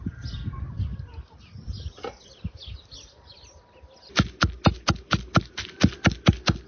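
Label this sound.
cleaver chopping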